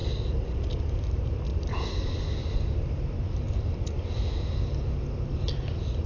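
Close handling noise as a hook is worked out of a caught bass's mouth: scattered clicks and knocks over a steady low rumble. A short high buzz comes back every couple of seconds.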